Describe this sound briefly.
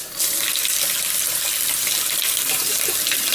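Cement waterfall fountain running, its water splashing steadily and faintly into the basin.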